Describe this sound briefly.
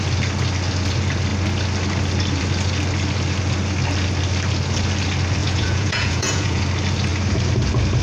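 Chicken wings deep-frying in hot oil in a wok, sizzling steadily. The spatula scrapes and clatters against the wok a few times as the pieces are turned.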